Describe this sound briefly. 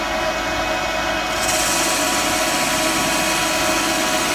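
Manual metal lathe running with a steady hum of motor and gears.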